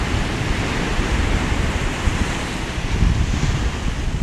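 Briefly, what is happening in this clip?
Sea surf breaking and washing in over rocks and sand, with wind buffeting the microphone.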